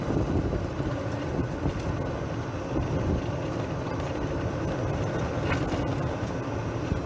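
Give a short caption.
Golf cart being driven: its drive motor running steadily with tyre and road noise and occasional light clicks and rattles.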